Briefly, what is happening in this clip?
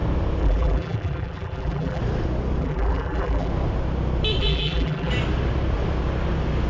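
Motorbike engine running steadily under road noise while riding in street traffic.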